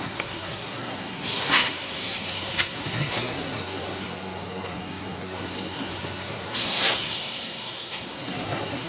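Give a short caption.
Polystyrene foam plate forming machine running with a steady mechanical hum.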